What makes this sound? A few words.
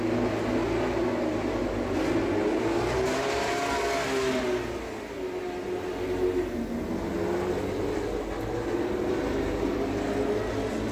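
race car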